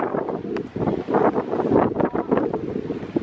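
Wind buffeting the microphone in irregular, loud gusts.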